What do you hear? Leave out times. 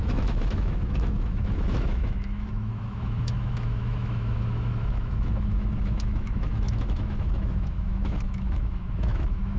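A large SUV driving over a rough sand track, heard from inside the cabin: a steady engine drone over loud low rumble, with scattered knocks and rattles as it goes over bumps.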